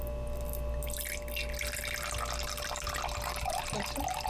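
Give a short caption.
Red wine poured from a bottle into a stemless glass.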